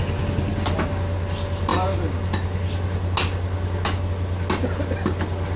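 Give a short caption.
Butcher's knife knocking on a wooden tree-stump chopping block while cutting water buffalo meat: sharp knocks at irregular intervals, about six in all.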